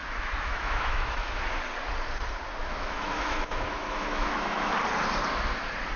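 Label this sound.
wind and traffic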